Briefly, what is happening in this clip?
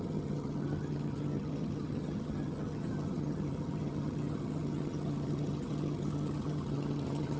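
Miniature diesel-hydraulic Bo-Bo locomotive D1994 "Eastleigh" running as it approaches.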